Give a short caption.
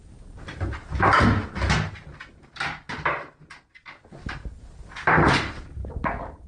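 Beagle romping in excitement over a treat.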